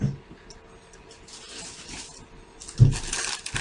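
Soft rustling as paintbrushes are fetched, a single thump about three seconds in, then the crinkle of a plastic paintbrush package being handled.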